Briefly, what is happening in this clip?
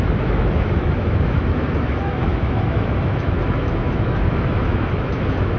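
Steady rush of Niagara's Horseshoe Falls, a heavy continuous wash of falling water with a deep low rumble.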